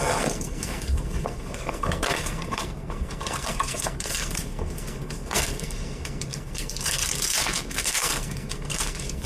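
Crinkling and tearing of trading-card pack wrappers and the box being handled as a box of Panini Prizm Choice basketball packs is opened and a pack is ripped open, in short irregular rustles with a few sharp clicks, the longest rustling about seven seconds in.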